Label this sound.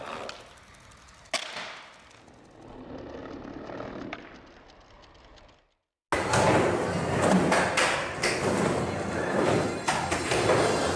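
skateboard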